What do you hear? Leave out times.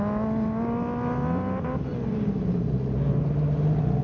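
Sand rail dune buggy engine revving up and falling back again and again as it climbs and turns on the sand.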